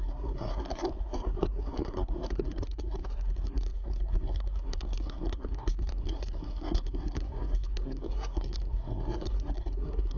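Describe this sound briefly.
Mountain bike riding down a rocky singletrack: continuous rattling and clatter of the bike over stones with tyre noise and wind rumble on the microphone.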